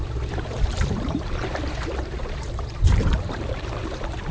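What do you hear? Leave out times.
Kayak paddling: paddle blades dipping and splashing in the river water, with irregular drips and knocks, over a low steady rumble.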